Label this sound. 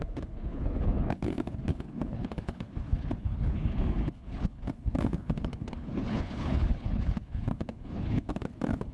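fireworks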